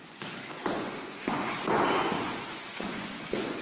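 Feet stepping and stamping on a hard studio floor as a man dances, about six irregular knocks, the loudest about two seconds in.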